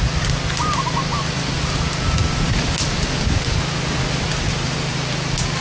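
Small wood fire crackling a few times with sharp snaps, the loudest about two and a half seconds in, over a low steady rumble. A short bird call sounds about half a second in.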